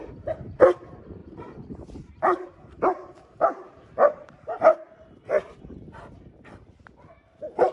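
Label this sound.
dog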